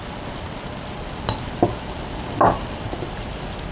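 Carving knife cutting into a small wooden figure: three short sharp clicks of the blade through the wood, the last much the loudest.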